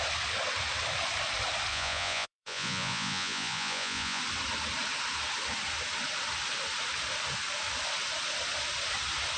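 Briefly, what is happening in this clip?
Water of a small rock waterfall splashing and cascading over mossy stones.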